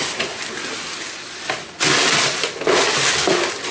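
Rustling and crinkling of a shopping bag being handled, quieter at first and louder from about halfway through, with a few sharp clicks.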